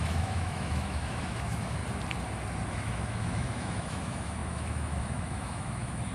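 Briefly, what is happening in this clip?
Outdoor ambience.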